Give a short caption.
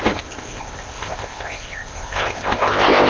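Nile crocodiles thrashing and splashing in shallow water as they tear and spin at a gazelle carcass.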